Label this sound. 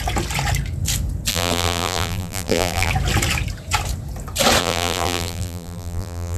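water splash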